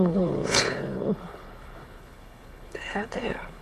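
A woman's voice: a long wordless moan falling in pitch at the start, with a sharp breath under it, then a few short breathy vocal sounds about three seconds in.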